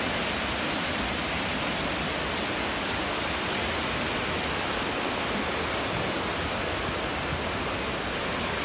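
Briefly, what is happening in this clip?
Steady, even hiss of surf washing on the rocky shore.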